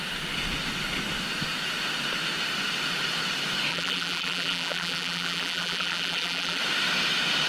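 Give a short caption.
Steady rush of whitewater rapids in a concrete whitewater channel, growing gradually louder, with a few light knocks.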